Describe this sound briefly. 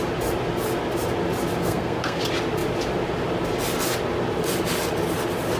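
Paintbrush rubbing and scraping across a stretched canvas in short, irregular strokes, faint, over a steady low room hum.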